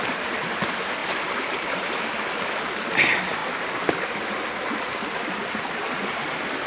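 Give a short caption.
Shallow spring-fed river water flowing steadily over rocks, a continuous rush.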